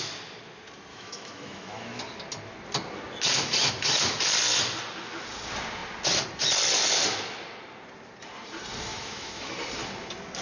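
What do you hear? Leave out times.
Power impact gun run in repeated short bursts, driving in the 13 mm roll cage mounting bolts, with pauses between the groups of bursts.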